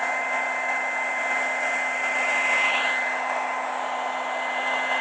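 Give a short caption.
Handheld hair dryer running: a continuous rush of blown air with a steady whine from its fan motor.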